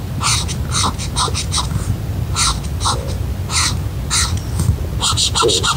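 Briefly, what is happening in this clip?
Touch Twin alcohol marker nib rubbing across paper while colouring in a shape.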